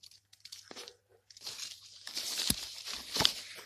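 Dry leaf litter and soil rustling and crunching as they are disturbed: faint scattered crackles at first, growing denser and louder about one and a half seconds in, with two dull thumps near the end.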